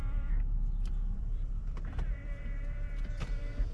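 Power-folding side mirrors of a 2019 Mercedes GLS450 whirring as their electric fold motors run: one short run that stops about half a second in, then a longer one from about two seconds in until near the end, with clicks as the mirrors stop.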